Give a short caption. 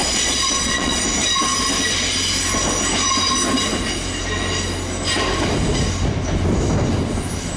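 Wheels of a TransPennine Express Class 802 train squealing as it runs round curved track.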